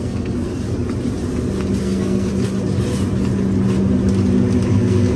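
Steady low mechanical hum with a few held tones, growing a little louder about four seconds in, with a few faint ticks.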